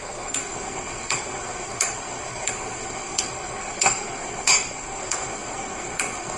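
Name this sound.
stand mixer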